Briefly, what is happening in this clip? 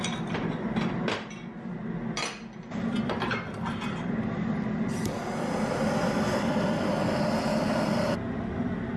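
Cast-iron lids of a wood cook stove being pried up with a lid lifter and set down on the stovetop: repeated metal clanks and scrapes over a steady low hum.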